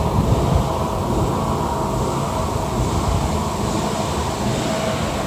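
Steady, low outdoor background noise: a low rumble with a faint hum, and no single event standing out.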